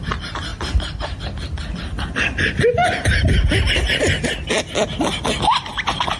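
A quick rhythmic clicking beat, with voice sounds like laughing or vocal effects over it from about two and a half seconds in.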